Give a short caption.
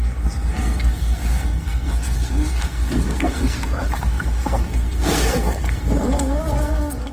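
Newborn Doberman puppies whimpering: a few short squeaks.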